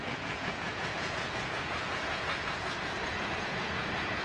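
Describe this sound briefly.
Freight train of tank cars and covered hoppers rolling past, the steel wheels running on the rails in a steady, continuous noise.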